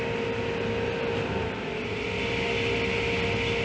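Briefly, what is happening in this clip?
Laguna table saw running with a steady hum, its blade making several short passes that cut dado grooves in pine drawer pieces.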